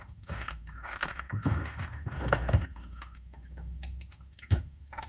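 A 2013 Subaru Legacy's factory head unit being worked out of the dashboard by hand: the metal housing and plastic trim scrape and rustle, with scattered small clicks and a sharper knock about four and a half seconds in.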